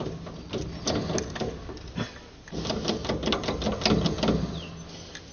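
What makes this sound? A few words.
tractor lever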